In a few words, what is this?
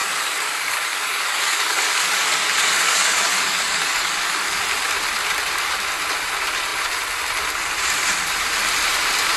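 wind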